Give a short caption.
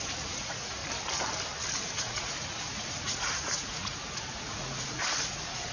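Steady outdoor background hiss with a few short rustling crackles.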